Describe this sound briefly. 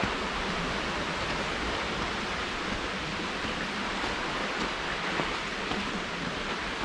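The Braid Burn, a small woodland stream, running steadily over rocks, slowly growing a little fainter.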